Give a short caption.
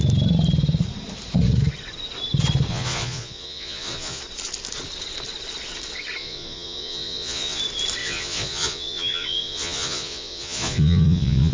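Leopard growling.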